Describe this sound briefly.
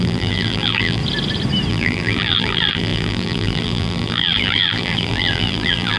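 Wild birds calling around a watering hole.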